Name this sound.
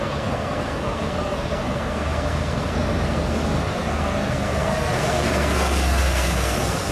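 traffic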